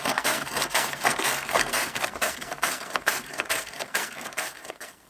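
Head of cabbage being shredded on a plastic mandoline slicer: a rapid run of short slicing strokes, about two a second, that stops near the end.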